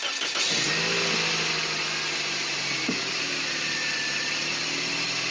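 Car engine cranked by its starter running off a small ultracapacitor boost pack instead of a battery. It catches within about a second, with no hesitation, and settles into a steady idle, heard close up from inside the engine bay.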